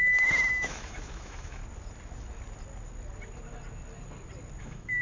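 Two short, high, steady whistled notes about five seconds apart, each starting and stopping abruptly, the first over a brief burst of hiss.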